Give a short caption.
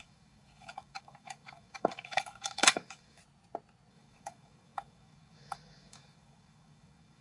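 Fuji DL-95 Super Panorama 35mm compact camera being handled, with a string of small plastic clicks from its controls.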